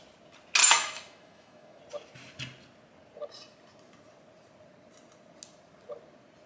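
Small clicks and rattles of metal and plastic headlight parts as a projector unit is handled and lifted out of its housing, with one sharp click about half a second in, the loudest, and a few fainter clicks after.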